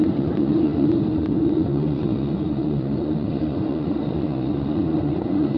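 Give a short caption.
Jet airliner engines running on the airfield: a steady rumble with a constant hum that holds throughout.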